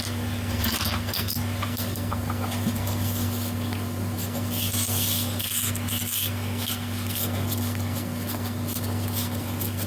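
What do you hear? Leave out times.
Pencil sketching on watercolour paper: soft scratching strokes.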